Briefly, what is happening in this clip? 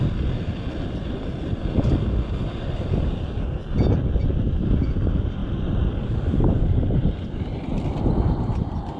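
Wind buffeting the microphone in a steady low rumble.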